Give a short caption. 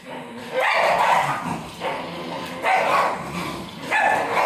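French bulldog and miniature schnauzer growling in play as they tug on a slipper, with about four loud barks breaking in.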